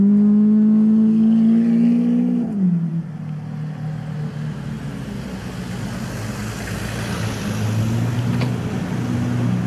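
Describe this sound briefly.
DMC-tuned Lamborghini Aventador's V12 engine running low.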